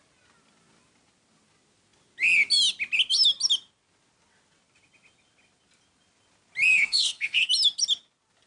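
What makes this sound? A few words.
thrush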